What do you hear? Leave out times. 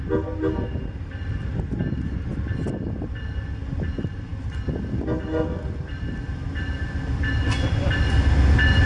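Amtrak GE Genesis P42DC diesel locomotive approaching and passing.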